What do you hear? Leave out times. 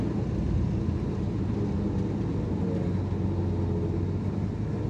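Dodge M37 truck's flathead inline-six engine running at low revs as the truck crawls over rocks, with the body and wrecker gear clanking and rattling.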